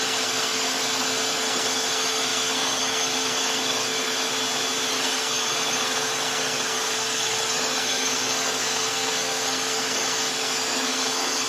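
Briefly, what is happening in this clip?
DeWalt 611 trim router on a LowRider 2 CNC running steadily as its single-flute 1/8-inch bit takes a full-depth 10.4 mm finishing skim cut through HDPE at a slow 8 mm/s feed. A steady whine sits over a dense hiss throughout.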